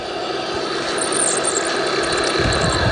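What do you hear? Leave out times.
Heng Long 1/16-scale RC T-90 tank running: a steady mechanical hum, with a whine from its electric drive motors and gearboxes that wavers in pitch as it drives and turns.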